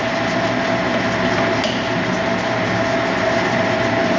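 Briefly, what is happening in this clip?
Betts-Bridgeford big-bore lathe running under power, its headstock gearing and chuck turning with a steady machine hum.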